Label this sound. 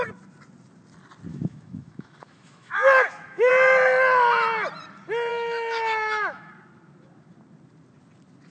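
human voice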